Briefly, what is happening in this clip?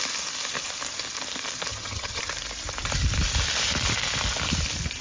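Slices of meat sizzling in a hot wok over a wood fire, with a metal spatula now and then scraping and turning them in the pan.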